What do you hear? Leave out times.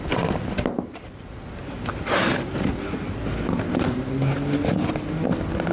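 Hands handling headphones and their box packaging.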